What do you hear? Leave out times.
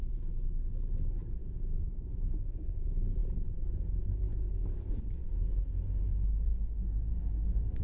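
Steady low rumble of an off-road SUV's engine and tyres driving along a sandy track, heard from inside the cabin.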